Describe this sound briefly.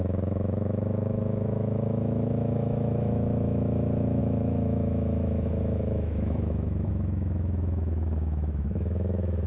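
Motorcycle engine running under way at a steady cruising speed.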